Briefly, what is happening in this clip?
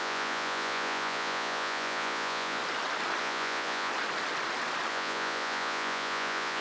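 Steady, unbroken rush of flowing water, like a stream, holding an even level with no swells or separate splashes.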